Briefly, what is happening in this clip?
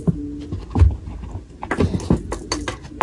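Cats playing on carpet.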